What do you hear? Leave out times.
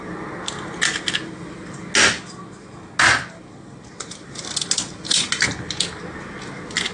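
Hen's eggs being cracked open.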